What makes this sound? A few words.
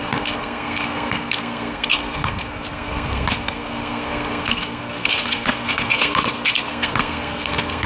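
basketball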